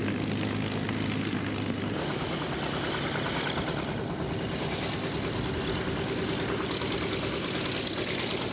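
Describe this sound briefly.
Vought F4U Corsair's Pratt & Whitney R-2800 radial piston engine running on the ground, propeller turning.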